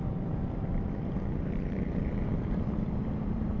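Suzuki GSX-R600 sportbike's inline-four engine running at a steady cruise with wind and road noise, heard from on the moving bike.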